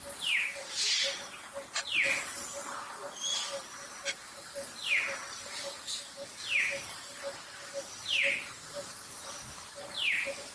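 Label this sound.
bird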